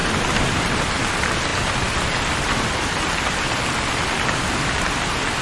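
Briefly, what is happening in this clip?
Steady rain with a roll of thunder.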